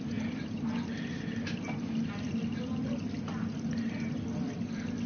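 Aquarium water trickling and dripping, with small splashes and clicks, over a steady low hum.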